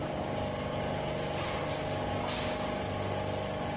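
Block-ice plant machinery running with a steady hum made of several held tones, over the hiss of spraying water. Brief louder hissing swells come about one and a half and two and a half seconds in.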